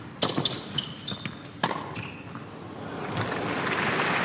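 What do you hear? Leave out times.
A tennis ball bouncing several times on an indoor hard court, four or five sharp, irregular bounces with a few shoe squeaks.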